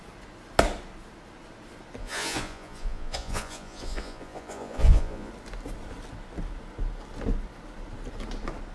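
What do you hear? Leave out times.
Cardboard shipping case being handled and opened.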